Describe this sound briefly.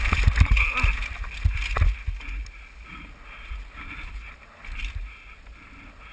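Wind buffeting a helmet-mounted camera's microphone, mixed with a downhill mountain bike rattling and its tyres rumbling over dirt, wooden ramps and rock. The noise surges and fades with speed, with a few sharp knocks from hard impacts.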